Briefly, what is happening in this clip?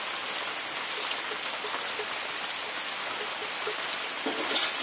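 Heavy rain pouring steadily onto trees, leaves and wet ground, with runoff streaming off the roof eaves.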